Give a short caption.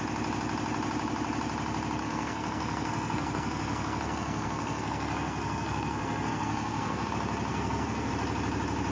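Mustard oil expeller machine running steadily: a continuous machine drone with a fast, even pulse, the motor and screw press working at a constant pace.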